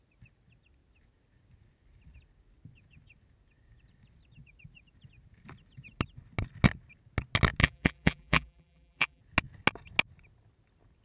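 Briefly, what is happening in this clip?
Light Sussex chicks bumping and pecking at a camera in their brood box: irregular sharp taps, knocks and scrapes on the microphone, with a few faint chick peeps.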